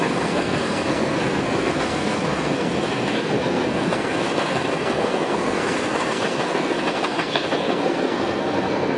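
Freight train cars rolling past at speed on the rails: a loud, steady noise of wheels and cars going by. The last cars clear right at the end.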